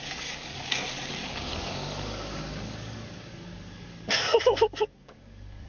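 Vehicle noise heard from inside a car: a steady hum and hiss that swells and then fades. About four seconds in, a man gives a short laugh.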